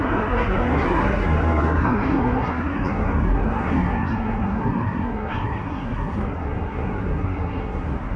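A car passing close by on a city street: tyre and engine noise swelling over the first two seconds, then slowly fading.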